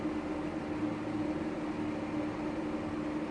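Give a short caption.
A steady machine hum: one constant low tone, with a fainter one beneath it, over an even fan-like hiss.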